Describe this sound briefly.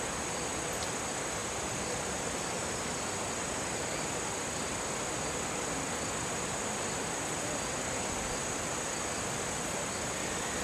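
A chorus of insects in the grass, trilling steadily at a high pitch.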